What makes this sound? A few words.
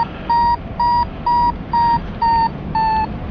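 variometer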